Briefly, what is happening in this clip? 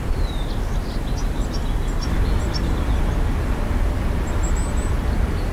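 Outdoor ambience.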